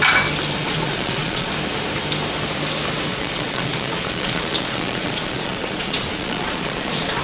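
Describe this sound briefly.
Breaded chicken nuggets deep-frying in a wok of hot oil, a steady sizzle.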